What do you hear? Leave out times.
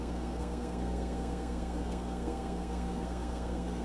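Aquarium air pumps running with a steady electric hum over an even hiss.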